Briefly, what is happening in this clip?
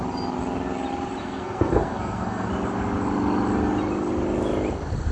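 Federal Signal 2001SRN outdoor warning siren sounding a steady tone from a distance for a severe thunderstorm warning.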